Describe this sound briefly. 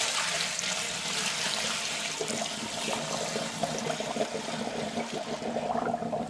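Fermented wheat-flour mash, thick with sediment, pouring in a continuous stream from a plastic barrel into a cloth brewing bag in a stainless still pot.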